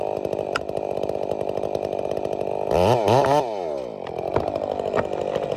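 Stihl chainsaw running steadily, revved up hard twice a little past halfway, then settling back to a steady lower speed.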